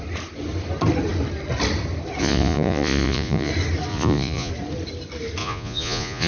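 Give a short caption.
A heavy butcher's cleaver chopping beef on a wooden chopping block: a dozen or so sharp chops at uneven intervals, with voices in the background.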